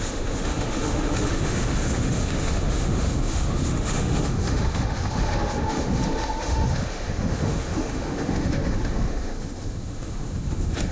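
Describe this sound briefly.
Electric bike riding fast over a rough, muddy dirt trail: steady rumble from the tyres with frequent rattles and knocks from the bike over bumps.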